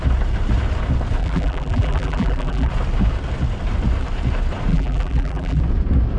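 Heavy rain pelting the roof and windshield of a moving car, heard from inside the cabin as a dense, steady hiss over the car's low rumble on the wet road.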